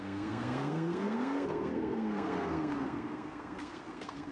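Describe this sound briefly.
City street traffic noise.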